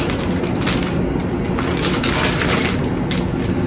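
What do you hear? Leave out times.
Resealable plastic bags of shredded cheese being handled: faint, irregular crinkling and clicking of the plastic, over a low steady hum.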